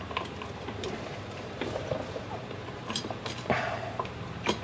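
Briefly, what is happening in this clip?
Small metallic clicks and clinks, irregular and scattered, as a motorcycle's front brake caliper is seated over the disc and its mounting bolts are threaded in by hand.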